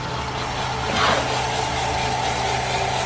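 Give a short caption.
Coffed SRE 500 electric coffee sample roaster running with a steady hum.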